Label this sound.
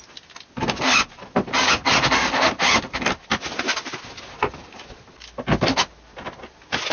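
cordless drill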